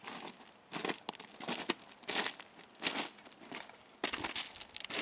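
Footsteps crunching on loose rocky gravel, one every half second or so, getting louder about four seconds in as the walker comes closer.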